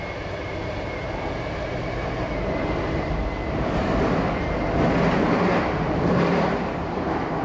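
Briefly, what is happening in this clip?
A C751B metro train with PMSM traction motors pulling out of a station and running into the tunnel, heard from inside the car.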